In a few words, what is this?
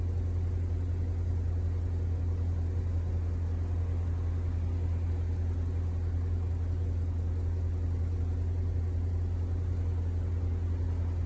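machine hum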